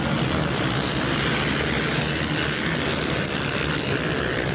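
A pack of racing quad ATV engines running hard together, a loud steady din in a covered stadium.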